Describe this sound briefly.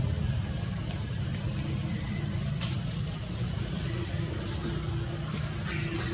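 A high-pitched insect call repeating in even pulses, over a steady low rumble.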